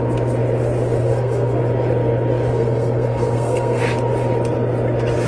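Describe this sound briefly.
Soft rustling and rubbing of yarn and knitted fabric being handled.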